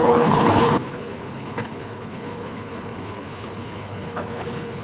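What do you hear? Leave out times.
Diesel engine of a Hitachi Zaxis 210F amphibious excavator running steadily, with a few sharp knocks.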